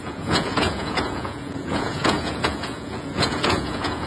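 Hexagonal wire mesh weaving machine running, a steady mechanical rattle broken by irregular sharp metallic knocks.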